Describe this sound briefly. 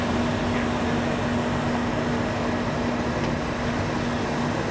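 Steady drone of running machinery with a constant low hum.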